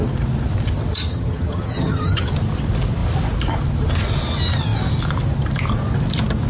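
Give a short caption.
Close-up chewing and biting of blue swimmer crab from a papaya salad.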